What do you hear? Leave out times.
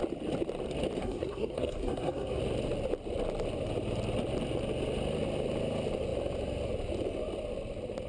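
Suzuki V-Strom 650's V-twin engine running as the motorcycle rides a dirt trail, the engine note rising and falling a little with the throttle over a rough, noisy rumble.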